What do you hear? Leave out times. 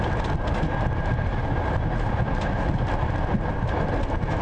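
Passenger train running at speed, heard from inside the carriage: a steady, loud rumble with rushing air noise and a thin steady high whine over it.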